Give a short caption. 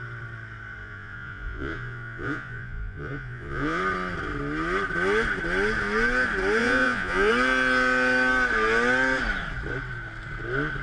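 Snowmobile engine under the rider's throttle, its pitch rising and falling again and again as it revs up and eases off.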